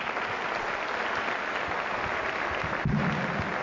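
Audience applauding. A single dull thump about three seconds in.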